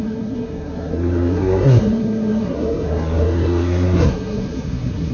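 Dodge Charger SRT 392's 6.4-litre HEMI V8 pulling hard under acceleration, heard from inside the cabin. The engine note climbs, then breaks and drops twice, about two and about four and a half seconds in, as the transmission shifts up.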